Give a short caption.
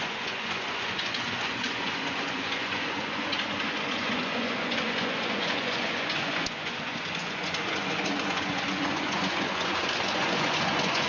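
Model railway trains running on the track.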